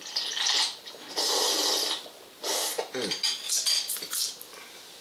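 Cereal milk slurped straight from a bowl in a couple of long noisy sips, followed by several clinks of a metal spoon against the bowl.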